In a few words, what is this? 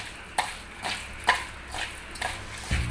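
hand mixing food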